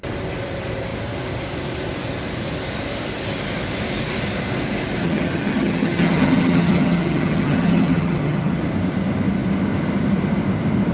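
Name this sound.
subway train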